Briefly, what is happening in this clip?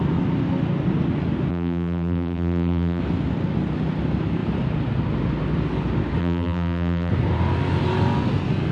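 A motorbike riding through busy street traffic: steady engine and road noise from the bike and from the motorbikes and trucks around it.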